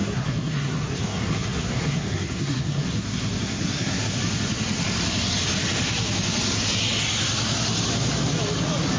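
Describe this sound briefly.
A steady low engine drone under the chatter of a crowd.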